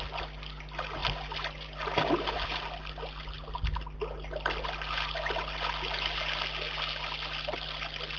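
Brown bear cub splashing in a shallow muddy pond, with several separate splashes at first. From about four and a half seconds in, a steady pouring and trickling of water as it rises upright and water streams off its fur.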